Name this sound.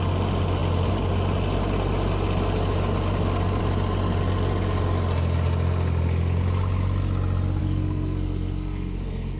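excavator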